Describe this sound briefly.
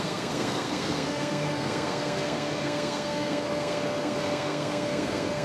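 Steady din of an automatic palletizing line running, with conveyors and drive motors going.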